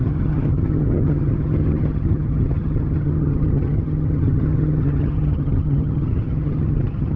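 Motorcycle engine running steadily while being ridden, heard from the bike itself.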